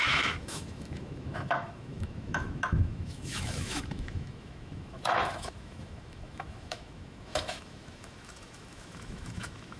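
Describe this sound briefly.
Masking tape being pulled off the roll, torn and pressed onto plastic toy body parts: scattered clicks and taps of handling.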